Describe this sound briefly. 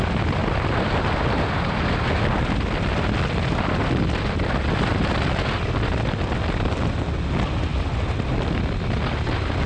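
Motorcycle riding at a steady road speed: engine and a heavy wind rumble on the microphone, unchanging in level.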